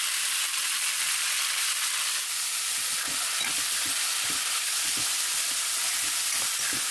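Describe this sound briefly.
Minced buffalo meat dropped into hot oil in a steel kadai, bursting into a sizzle at once.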